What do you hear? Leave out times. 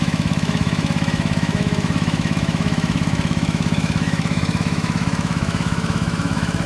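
A small engine running steadily at constant speed, a low, even drone with a fast pulse.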